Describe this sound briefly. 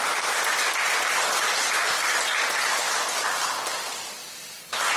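Audience applauding, two rounds of clapping: the first builds up and fades away.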